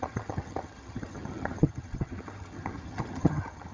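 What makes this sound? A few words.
paintball marker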